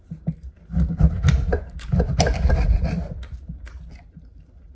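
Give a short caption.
A person eating: a knife and fork clicking and scraping on a plate while grilled food is cut, with chewing.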